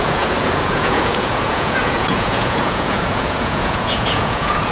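Jianbing crepe sizzling on a hot griddle, a steady hiss, with one sharp knock a little over two seconds in.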